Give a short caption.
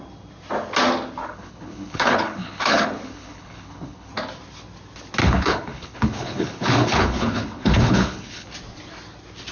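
Knocks and clatters of the plastic front panel and other parts being handled on a partly dismantled Samsung front-loading washing machine.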